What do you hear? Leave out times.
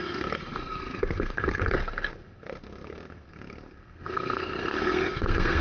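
Dirt bike working over rock.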